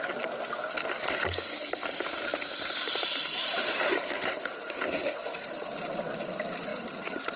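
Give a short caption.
Scuba diver breathing through a regulator underwater.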